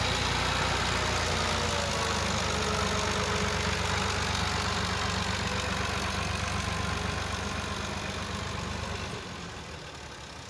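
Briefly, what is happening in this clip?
Millat MF 260 Turbo tractor's three-cylinder diesel engine running as it drives past pulling a trolley.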